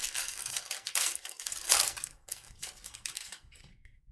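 Trading card packaging being handled: a run of rapid crinkling crackles lasting about four seconds, stopping shortly before the end.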